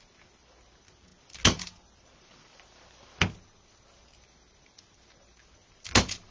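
Three sharp clacks about two seconds apart, the first and last slightly longer and the last the loudest.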